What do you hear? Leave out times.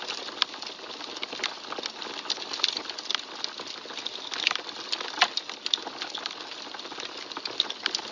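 Wood logs burning in a fireplace, crackling with frequent irregular sharp pops over a steady soft hiss.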